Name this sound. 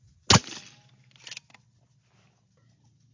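air gun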